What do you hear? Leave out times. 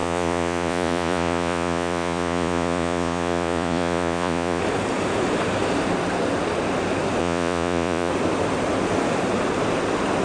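Steady rushing of a fast river over rapids.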